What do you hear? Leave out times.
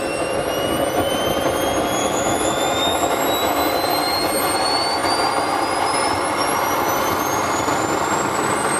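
JetsMunt M166 model jet turbines of an RC Airbus A380 running, with a steady rushing noise.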